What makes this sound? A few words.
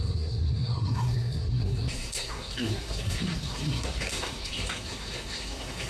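water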